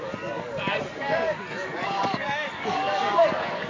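Several ultimate frisbee players shouting and calling to one another during a point, with voices overlapping and no clear words.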